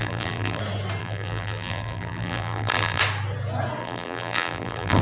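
Two sharp thuds about two and a half seconds in, a person's feet landing after dropping from a hang, followed by a couple of softer steps, over a steady low hum.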